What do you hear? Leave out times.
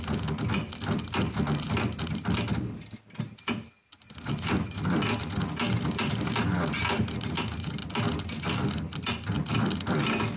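Electric arc crackling and sizzling between two thin copper wires shorted across the rectified DC output of a washing machine's brushless motor turned as a generator; a fairly steady, continuous arc, as DC gives.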